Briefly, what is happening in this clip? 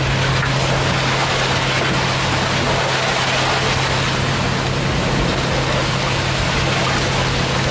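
Sea water rushing and breaking along the hull of an Outbound 44 sailboat under way in rough seas, swelling louder and softer with each wave, over a steady low hum.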